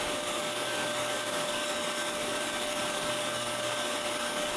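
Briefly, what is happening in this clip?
Vacuum cleaner running steadily: a constant hiss with a steady whine over it.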